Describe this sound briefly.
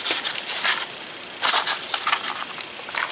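A foam bait cup of nightcrawlers being handled and its lid pried open.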